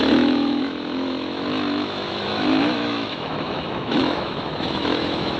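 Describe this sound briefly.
Off-road motorcycle engine pulling hard at speed, its note swelling and easing with the throttle, under heavy wind rush on the microphone, with scattered short clicks and knocks.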